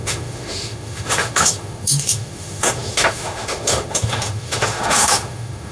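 Scattered light clinks, knocks and brief rustles of kitchen containers and utensils being handled on a counter.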